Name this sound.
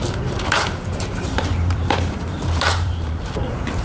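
baseball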